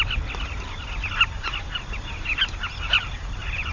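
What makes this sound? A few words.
bird flock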